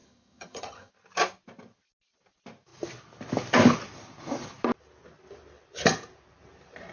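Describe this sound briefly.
Small plastic clicks and taps as a plastic drawer organizer and its clear drawers are handled and set down.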